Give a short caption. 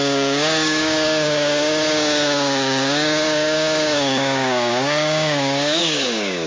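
Husqvarna Rancher 455 two-stroke chainsaw cutting through a log at full throttle, its pitch sagging and recovering as the chain bites.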